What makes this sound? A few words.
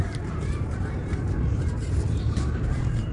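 crumbling cement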